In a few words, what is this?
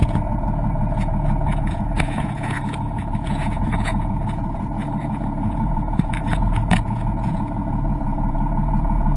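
boat engine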